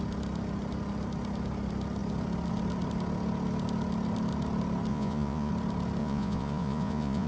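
Small boat outboard motor running steadily while the boat is under way.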